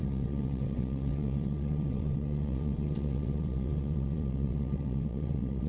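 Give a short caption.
Steady cabin noise of a jet airliner in flight, heard at a window seat: a deep, even drone of engines and airflow with a thin steady whine above it.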